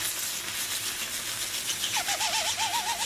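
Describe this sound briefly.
A red-hot metal ball sizzling on wet watermelon flesh, the juice boiling off as hissing steam.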